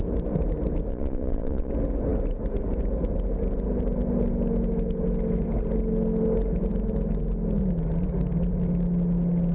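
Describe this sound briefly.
Lamborghini roadster's engine running at motorway speed with the top off, heard from the cabin over a heavy rumble of wind and road noise.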